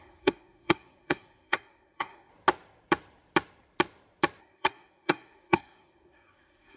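Hammer blows against a wooden fence post: a steady run of about fourteen sharp strikes, roughly two a second, that stops about six seconds in.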